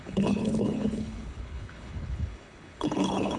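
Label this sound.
glass jar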